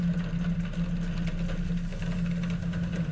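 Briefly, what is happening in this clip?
Fishing boat's engine running steadily: a constant low drone at an even pitch.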